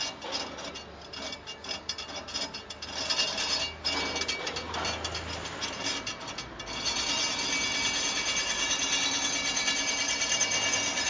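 Line straightening machine's rollers working a metal rod, with irregular metal knocking and rattling at first. About six and a half seconds in it gives way to a steady, louder running noise with high steady tones as the rod feeds through the rollers.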